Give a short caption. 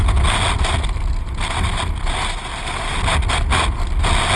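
Jeep Wrangler driving on snow-covered roads: steady engine and road rumble, with wind gusting over the camera's microphone in waves.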